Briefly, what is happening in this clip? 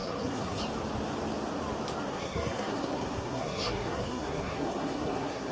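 Small garden birds calling.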